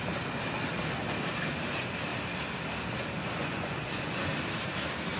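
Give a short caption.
Container freight train's loaded flat wagons rolling past close by at a steady speed: a continuous, loud rolling noise of steel wheels on the rails, with a faint steady high tone over it.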